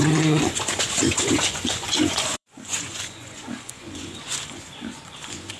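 Piglets grunting: one long grunt, then a few short ones, stopping abruptly about two and a half seconds in. Only faint sounds follow.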